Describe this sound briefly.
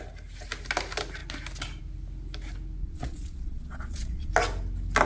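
Hands working plastic and metal motorcycle parts and wiring: scattered clicks, taps and light clatter as the wires are fed up through the tail section.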